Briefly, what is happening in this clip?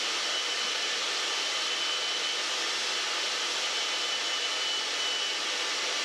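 Countertop blender motor starting abruptly and running at a steady high whine while blending onion, peppers and herbs in lime juice.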